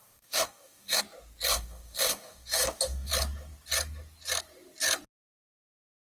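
Fabric scissors snipping through woven cloth in an even run of about ten cuts, roughly two a second, stopping abruptly about four and a half seconds in.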